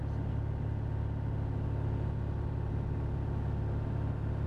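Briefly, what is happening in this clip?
A single-engine light airplane's piston engine and propeller drone steadily in flight, heard from inside the cabin.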